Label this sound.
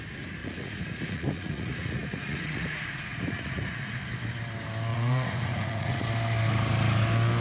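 snowmobile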